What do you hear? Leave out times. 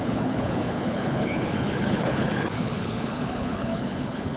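Steady, even outdoor background noise of a town square, mostly low in pitch.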